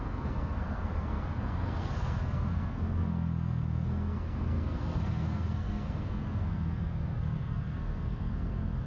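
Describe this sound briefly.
Busy city road traffic: a steady low engine rumble, with cars passing by several times, their tyre noise swelling and fading.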